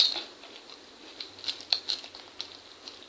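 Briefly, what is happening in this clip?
Crisp papad being snapped and crunched while eating: faint crackles.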